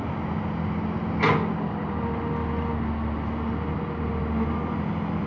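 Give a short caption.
200D tracked excavator's diesel engine running steadily under load as it digs.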